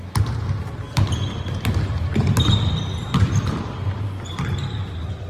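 A basketball bouncing on a hardwood gym floor, several separate bounces about a second apart, with short high squeaks of sneakers between them.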